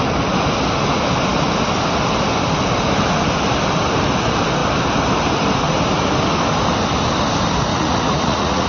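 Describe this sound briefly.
Water pouring over Brooks Falls and through the river rapids in a steady rush.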